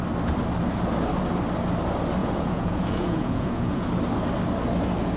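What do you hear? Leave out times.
Interior running noise of an MBTA Red Line subway car creeping along at very low speed, held back by switching problems: a steady low hum over rumbling wheel-and-track noise.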